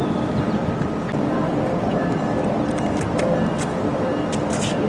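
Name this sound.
traffic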